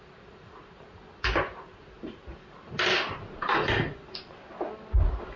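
Small screwdrivers clicking and scraping against a plastic E14 lamp socket, a handful of short clicks and one longer scrape. A dull thump near the end, the loudest sound.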